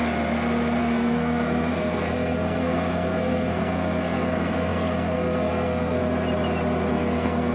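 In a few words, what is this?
engine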